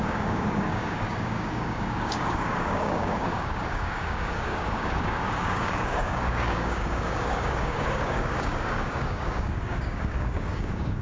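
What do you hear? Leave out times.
Road traffic on a highway: a steady rush of passing cars with low engine and tyre rumble.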